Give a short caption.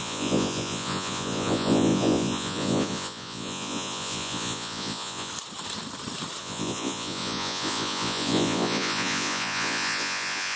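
Cross-country skis gliding in a groomed classic track, a steady hiss of the bases on the snow.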